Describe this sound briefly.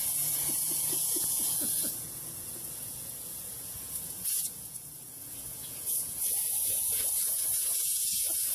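Water jet of a pop-up lawn sprinkler hissing, broken by loud bursts of spray as a German Shorthaired Pointer bites and paws at the jet.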